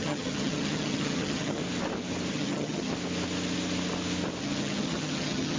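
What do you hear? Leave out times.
Speedboat engine running steadily at speed, with the rush of water past the hull and wind on the microphone.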